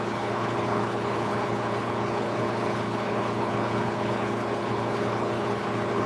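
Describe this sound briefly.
Engine driving an antique circle sawmill, running steadily with the large circular saw blade spinning free, not in the cut. A steady hum that does not change.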